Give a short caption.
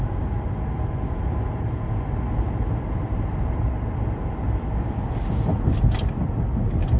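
Steady low rumble of road and drivetrain noise inside a new pickup truck's cabin at freeway speed, the racket ("ruidero") the owner wants recorded.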